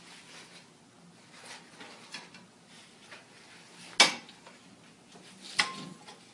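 Metal clanks from a wheelchair being sat in and handled: two sharp knocks about a second and a half apart, the second ringing briefly, over soft rustling of movement.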